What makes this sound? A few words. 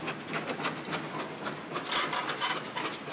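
clatter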